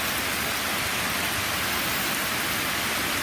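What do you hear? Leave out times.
Steady heavy rain pouring on a stone patio and trees.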